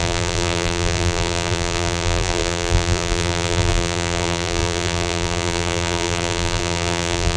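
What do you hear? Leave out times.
Glassworking bench torch burning steadily: a low, rumbling flame roar with a hiss.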